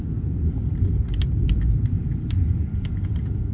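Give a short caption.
Cartridges are pressed into a Glock 19 pistol magazine one after another, making an irregular run of small metallic clicks. A steady low rumble of wind on the microphone lies underneath.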